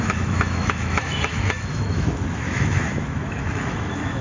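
A quick run of sharp clicks and knocks in the first two seconds and two more near the end, from the wooden sieve box and the roasted beans being handled, over a steady low rumble.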